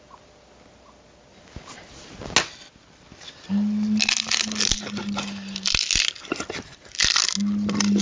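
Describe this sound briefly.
Hatchet splitting firewood into kindling.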